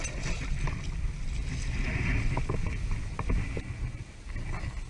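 Water splashing at a kayak's side as a hooked fish is netted, with scattered knocks against the hull and a steady low wind rumble on the microphone; it quietens after about four seconds.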